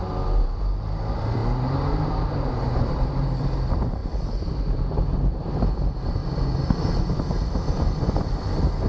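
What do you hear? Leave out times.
Jeep Wrangler engine idling steadily.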